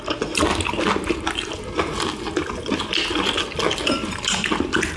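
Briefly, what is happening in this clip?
Close-up eating sounds: crunching of fried batter on squid and chicken, wet chewing and lip smacking, with occasional clinks of dishes.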